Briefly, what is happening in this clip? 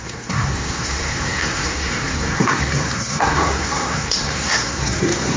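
Oil and masala frying on a hot flat tawa, sizzling and crackling steadily as two eggs are cracked into it. A few sharp taps stand out, the eggshells knocked open.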